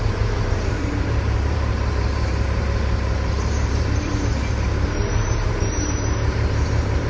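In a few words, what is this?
crane engine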